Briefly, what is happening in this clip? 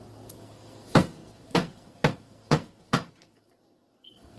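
A series of sharp knocks on something hard.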